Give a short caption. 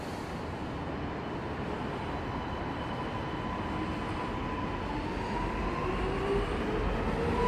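Alstom Metropolis metro train pulling away from the platform.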